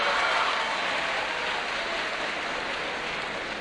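Audience applauding in a hall, a steady patter of clapping that fades as the speaker resumes.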